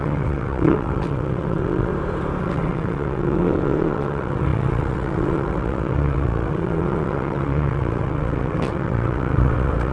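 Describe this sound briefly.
Yamaha Aerox 155 scooter's engine running steadily at riding speed, with passing traffic around it and little wind noise.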